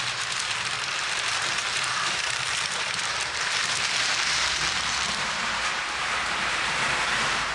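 A model HST train with a motorised power car running close past on its layout track: a steady loud rushing rattle of wheels on the rails, with a low motor hum beneath. It cuts off near the end.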